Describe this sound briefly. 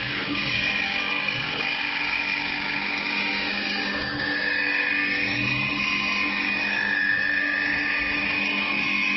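CNC wood lathe's 3.5 kW air-cooled spindle running with a high-pitched whine over a steady low hum, its pitch dropping in steps a few times.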